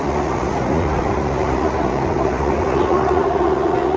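Siemens C651 metro train running, heard from inside the passenger car: a steady rumble of wheels on rail, with a steady traction-motor hum that grows stronger about three seconds in.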